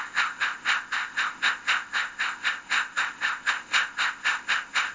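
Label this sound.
model locomotive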